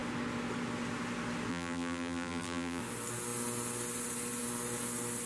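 Steady mechanical hum with a low, even tone, like a fan or similar machine running in a small room. A single short click comes near the middle, after which a higher hiss joins in.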